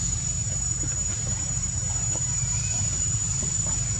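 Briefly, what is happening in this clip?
A steady, high-pitched insect drone, one unbroken whine, with a low steady rumble underneath.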